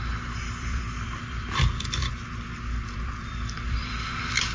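Fillet knife working through a pompano's belly on a plastic cooler lid: a sharp knock about one and a half seconds in and a few quick clicks near the end, over a steady low rumble and hiss.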